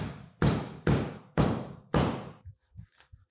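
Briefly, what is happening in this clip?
Turbot cleaver chopping through a whole turbot's bony body onto a cutting board, cutting it into crosswise slices.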